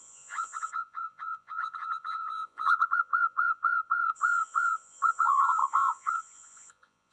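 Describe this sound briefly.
Several zebra doves (perkutut) singing over one another: fast runs of short cooing notes, each run ending in a few lower, drooping coos, with brief pauses between phrases.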